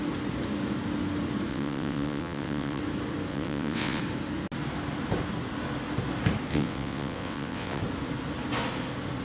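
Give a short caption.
Steady machinery hum of kitchen equipment.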